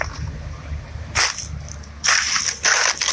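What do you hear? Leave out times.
Dry leaf litter and grass crunching and rustling in irregular bursts, as someone steps and pushes through it.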